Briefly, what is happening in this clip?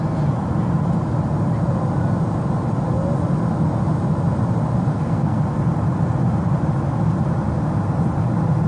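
Steady low rumble inside the cabin of a Boeing 777-200ER in flight: engine and airflow noise heard from a window seat in the last row.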